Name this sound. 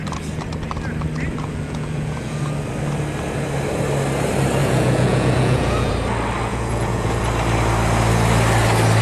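horse hooves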